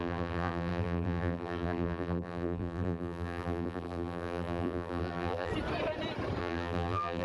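Wind buffeting the microphone at an open bus window, over the steady rumble of the moving bus and its road noise, with passengers' voices faintly underneath.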